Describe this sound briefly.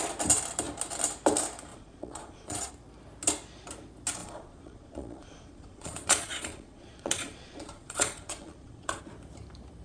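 Metal spoon stirring a thick, stiff peanut-butter-powder dough in a stainless steel bowl.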